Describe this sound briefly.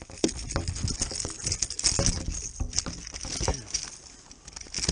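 A hooked garfish being handled: many irregular taps, knocks and slaps as the fish twists in a gloved hand, with rustling of waterproof clothing.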